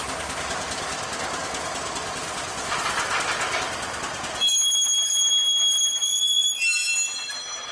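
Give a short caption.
Florida East Coast Railway freight train passing close by.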